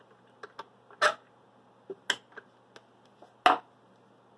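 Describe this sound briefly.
Small milling machine slotting the soft metal frame of a model locomotive: a faint steady motor hum under scattered sharp clicks from the cut.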